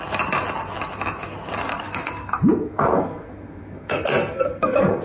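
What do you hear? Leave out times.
Glass tumblers knocking and scraping against ceramic dishes as their rims are dipped in syrup and pressed into sugar: a series of separate clinks and rubs.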